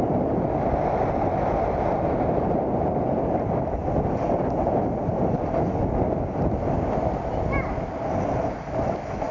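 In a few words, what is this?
wind noise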